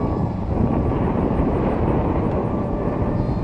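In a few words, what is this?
RC airplane motor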